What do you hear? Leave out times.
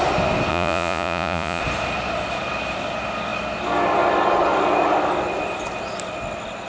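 A diesel-hauled passenger train approaching and passing at speed.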